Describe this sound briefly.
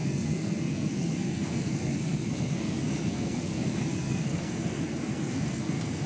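Jet airliner cabin noise in flight: an even, low rush of engine and airflow noise that holds steady throughout.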